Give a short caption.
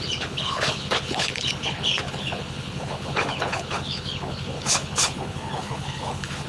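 Small onion being peeled by hand: faint dry crackles and clicks of the skin and layers coming away.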